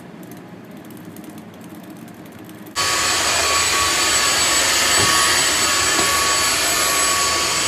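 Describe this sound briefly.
Vacuum cleaner running steadily, a high motor whine over a loud hiss.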